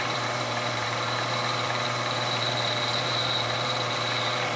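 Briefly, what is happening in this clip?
Milling machine spindle running steadily while a spiral cutter machines the face of a stainless steel Smith & Wesson Model 686 revolver cylinder, recessing it for full moon clips.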